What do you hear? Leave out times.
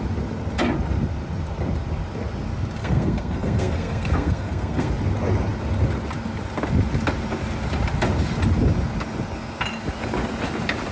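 Rear-loading McNeilus garbage truck running at the curb while recycling carts are tipped into its hopper by the hydraulic cart tipper.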